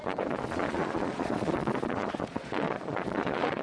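Wind buffeting the microphone on the deck of a sailing schooner, a gusting rush of noise that swells and eases, strongest about three seconds in.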